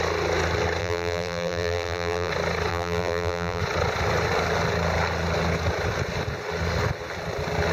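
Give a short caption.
Bell 407GX helicopter running steadily, its Allison Model 250 turbine giving a steady high whine over the low drone of the rotor.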